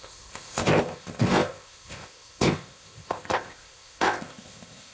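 Kitchenware being handled: about half a dozen separate knocks and clatters as a pan lid and utensils are moved and set down on the worktop.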